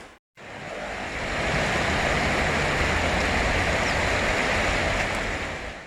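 Steady rushing of river water. It fades in after a moment of silence near the start and fades out again near the end.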